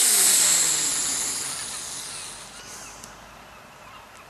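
A person making an explosion noise with the mouth, imitating the Death Star blowing up: a loud hissing rush that fades away over about three seconds.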